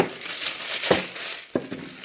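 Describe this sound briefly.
Plastic packaging bags crinkling and rustling as small parts are unwrapped by hand, with several sharp knocks of hard plastic pieces being handled and set down.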